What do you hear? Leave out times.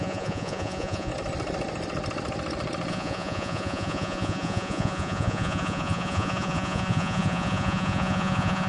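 Two-wheel hand tractor's single-cylinder diesel engine chugging steadily under load while ploughing a flooded rice paddy.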